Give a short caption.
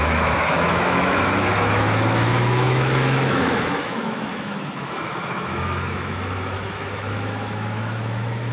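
Heavy vehicle engines running in a string of short shots. A backhoe loader's diesel runs first.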